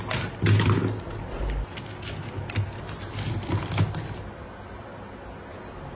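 Dry pine cones being packed by hand into a plastic pot, their scales clicking and knocking against the plastic and against each other in a quick, irregular series. A wooden block is set in among them. The clicking stops about four and a half seconds in.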